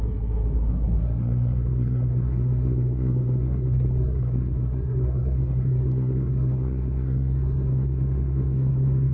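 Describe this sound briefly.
Car engine and tyre noise heard from inside the cabin while climbing a mountain highway.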